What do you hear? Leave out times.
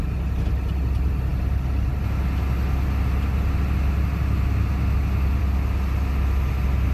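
A big truck's engine and drivetrain drone steadily while it is driven slowly along a narrow country road, heard inside the cab.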